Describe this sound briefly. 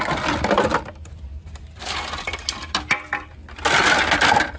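Hard plastic Roomba shell and chassis parts clattering and knocking together in a plastic basin, in about six separate bursts.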